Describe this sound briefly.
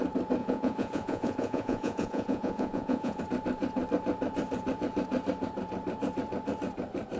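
Brother SE600 embroidery machine stitching an embroidery design, its needle working at a fast, steady rhythm with a held motor whine.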